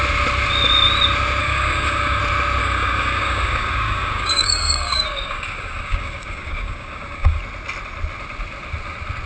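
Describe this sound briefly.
Low wind and road rumble from a motorcycle rolling along a rough forest track.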